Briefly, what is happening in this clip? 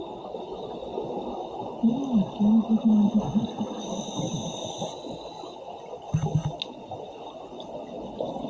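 Underwater sound of scuba diving: a steady muffled underwater rush.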